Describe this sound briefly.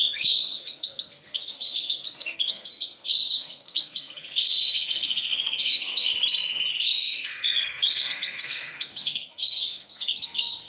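Canaries singing.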